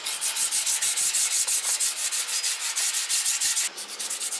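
120-grit sandpaper rubbed by hand over a black-painted motorcycle gas tank, scuffing off the paint in quick back-and-forth strokes several times a second. The strokes turn quieter about four seconds in.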